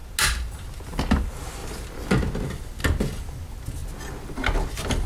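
Light plastic clicks and taps from a car's center dash trim bezel being handled and lined up over the radio opening, with one sharper click about half a second in.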